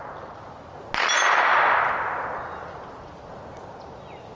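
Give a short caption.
Hanging 8-inch steel plate targets ringing as .22 rimfire bullets strike them at 110 yards.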